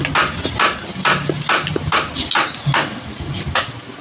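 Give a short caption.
Close-up eating sounds.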